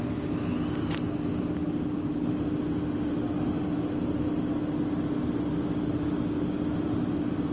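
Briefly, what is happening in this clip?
Steady mechanical hum with one constant low tone over a noisy rumble, unchanging throughout.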